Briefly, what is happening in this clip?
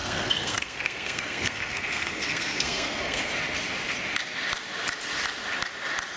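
Table tennis hall ambience: celluloid ping-pong balls clicking off bats and tables from several games at once, over a steady hall murmur.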